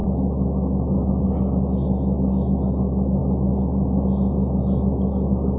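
Graphite pencil scratching across drawing paper in a run of quick, light sketching strokes, over a steady low hum.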